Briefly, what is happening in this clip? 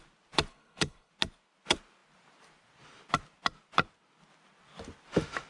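A blade chopping into wood by hand.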